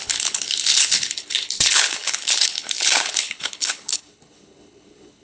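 Wrapper of a Wacky Packages trading-card pack crinkling and tearing as the pack is ripped open: a run of dense, sharp crackles that stops about four seconds in.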